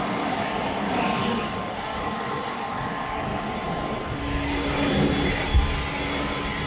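Handheld leaf blower running at full speed, blowing loose dirt and rodent-nest debris out of a truck cab floor, a steady rush of air with a faint motor whine. It cuts off right at the end.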